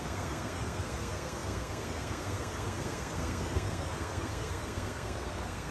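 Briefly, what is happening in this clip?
Ocean surf washing continuously in a steady wall of noise with a deep low rumble, swelling slightly from moment to moment.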